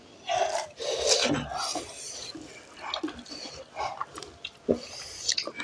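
People slurping jjajang buldak instant noodles and chewing, wet mouth sounds coming in short irregular bursts.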